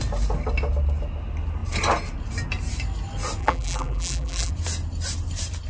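Hands handling a small green propane cylinder fitted with a screw-on adapter: rubbing and scattered light clicks as the adapter is turned on the valve and the cylinder is picked up and turned over.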